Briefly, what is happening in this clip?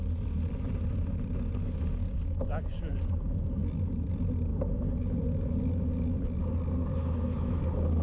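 Wind buffeting a bike-mounted action camera's microphone as a cyclocross bike is ridden along a wet, slushy course, a steady low roar mixed with the bike's rolling noise.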